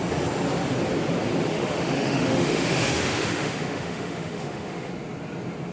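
Metro-North M3A electric multiple-unit train departing and passing close by: a steady rush of wheels and running gear on the rails, loudest about three seconds in, then easing off as the last car draws away.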